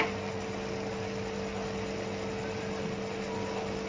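Steady low electrical hum with a faint hiss, broken by one sharp click about a fifth of a second in.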